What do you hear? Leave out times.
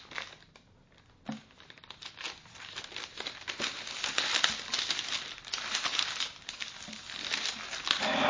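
Baking parchment paper crinkling and rustling as it is pulled and handled under a layered sponge cake.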